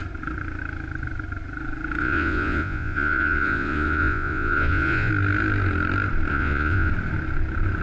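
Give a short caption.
Honda XR100R dirt bike's small four-stroke single-cylinder engine running under way.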